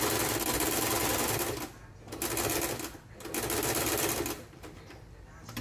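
Janome electric sewing machine stitching through fabric in three runs: a longer run of about two seconds, then two shorter bursts, each starting and stopping abruptly.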